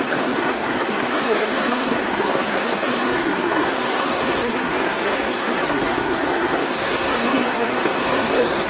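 UV flatbed inkjet printer running, its print-head carriage with the lit UV curing lamp moving back and forth over a clear plastic sheet. The steady mechanical whirr carries a hiss that swells and drops in a regular cycle of a little over a second.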